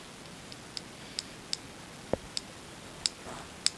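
Light, faint metallic clicks of a small scoop tapping against the metal weighing pan of an AWS Gemini-20 milligram scale as powder is added a little at a time; about eight scattered ticks, with one duller, louder knock a little past the middle.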